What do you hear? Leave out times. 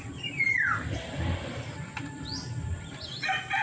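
A rooster crowing.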